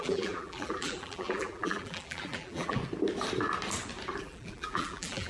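Mini pig grunting in short, repeated grunts while rooting a treat-dispenser ball along a hardwood floor, with light clicks and knocks as the ball rolls.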